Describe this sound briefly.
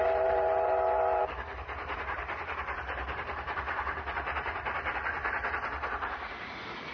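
The last coaches of a steam-hauled train rumble past and fade into the distance.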